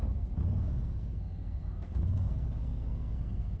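2019 Harley-Davidson Street Glide's Milwaukee-Eight 107 V-twin running at low revs on the move, a low rumble that swells a couple of times.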